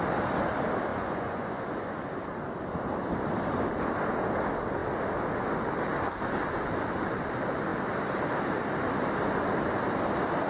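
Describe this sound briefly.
Ocean surf breaking and washing up the beach.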